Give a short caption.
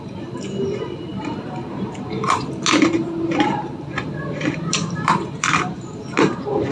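Dry breadsticks being bitten and chewed close to the mouth.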